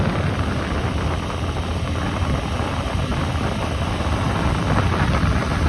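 Steady road and wind noise from a moving vehicle: a low rumble under an even hiss.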